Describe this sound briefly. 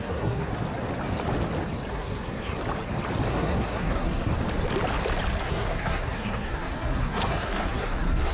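Water rushing and splashing in the bow wave and wake of a passing container ship.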